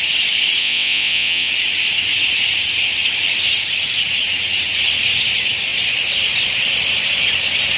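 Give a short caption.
A large flock of birds at their communal roost in trees, all calling at once: a dense, continuous, high-pitched chorus of chattering calls.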